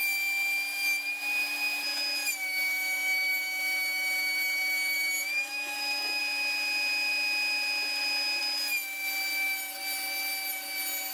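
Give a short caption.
DeWalt benchtop thickness planer running with a high, steady whine.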